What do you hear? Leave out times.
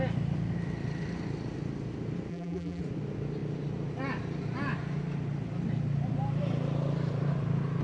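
A steady low engine-like hum runs under brief high squeaky calls that rise and fall.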